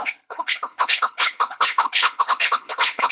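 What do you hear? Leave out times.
Chukar partridge calling: a long run of rapid, repeated chuck notes.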